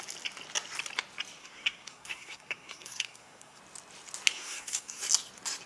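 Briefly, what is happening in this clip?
Chewing a leaf-wrapped mouthful of spicy braised monkfish with bean sprouts: irregular crunching and wet mouth clicks.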